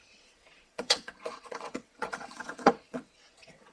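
A run of light plastic clicks and taps from markers being handled, starting about a second in and stopping shortly before the end.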